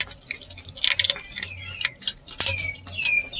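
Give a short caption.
A cat crunching dry kibble inside an old jar, with irregular sharp crunches and clicks.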